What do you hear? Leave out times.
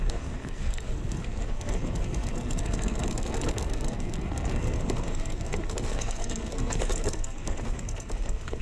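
Mountain bike riding fast over a gravel trail: wind rushes over the camera microphone, with the tyres on loose gravel and many small clicks and rattles from the bike.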